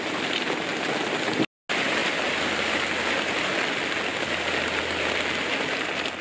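Heavy rain falling on a tent's fabric and plastic windows, heard from inside the tent, as a steady hiss. The sound cuts out completely for a moment about one and a half seconds in.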